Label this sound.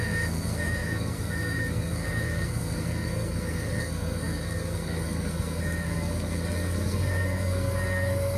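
excavator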